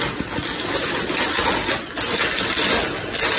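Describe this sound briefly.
Parcel packaging rustling and crinkling unevenly as it is torn open and unwrapped.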